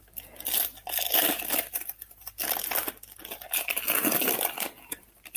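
Foil wrapper of a Topps Chrome trading-card pack being torn open and crinkled by hand: irregular crackling rips, loudest about one and a half seconds in.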